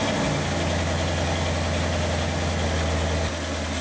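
1989 Mercury Grand Marquis 5.0 L V8 idling through a freshly built dual exhaust with Flowmaster Super 10 mufflers: a steady, deep drone that eases off a little about three and a half seconds in.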